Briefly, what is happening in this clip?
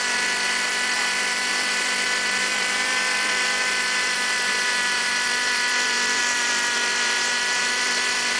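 Model helicopter's motor and rotors heard from a camera strapped to its underside: a steady, high whine whose pitch wavers slightly as it flies.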